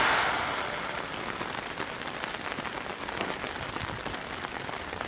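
A sudden burst of compressed air hissing from a Seibu New 101-series electric train's brakes, fading out over about a second, followed by a steady hiss of rain.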